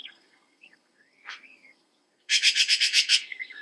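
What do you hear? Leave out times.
Black-billed magpie chattering.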